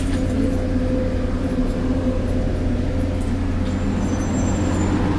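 A motor running steadily: a low, even drone with a faint constant tone above it.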